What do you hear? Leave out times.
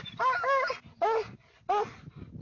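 Dog yelping and whining in a string of high-pitched cries while it fights a monitor lizard.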